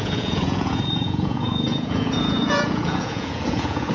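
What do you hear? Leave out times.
Motorcycle engine and road rumble while riding slowly through a traffic jam.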